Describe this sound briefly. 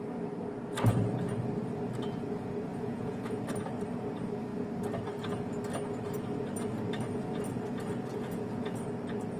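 Fishing boat's machinery running with a steady hum while a purse seine full of fish is hauled alongside, over a constant crackle of small splashes and ticks from fish thrashing at the surface of the net.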